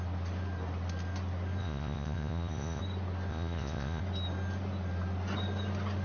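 Large Caterpillar excavator's diesel engine running steadily with a deep, even drone.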